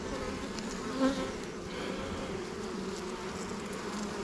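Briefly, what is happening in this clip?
Honeybees buzzing steadily around an open hive.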